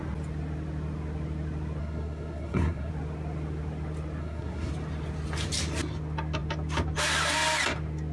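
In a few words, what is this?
drill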